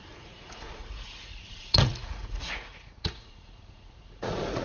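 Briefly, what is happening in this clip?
BMX bike wheels rolling on concrete, with a few sharp clacks.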